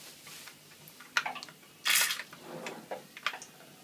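Water in a bathtub splashing and dripping, with a few sharp clicks and a short splash about two seconds in.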